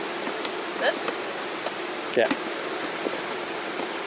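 A mass of Buckfast honeybees from an opened package colony buzzing steadily, with a few faint clicks from handling the hive and package.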